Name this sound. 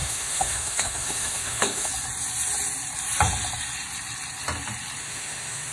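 frying food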